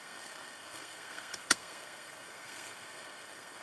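A few short sharp clicks over a faint steady hiss, the loudest a little under two seconds in: tent poles and clips being handled while a dome tent is pitched.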